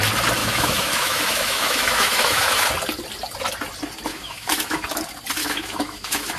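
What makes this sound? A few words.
water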